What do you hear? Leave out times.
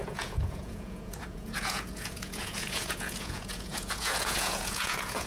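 Plastic wrap crinkling and tearing as tight plastic film is cut with scissors and pulled off a metal case by hand. It comes in irregular rustling bursts.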